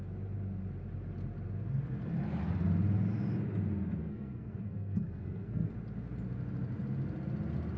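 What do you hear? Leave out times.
Engine and road noise of a moving road vehicle heard from inside the cabin: a steady low rumble that swells and eases.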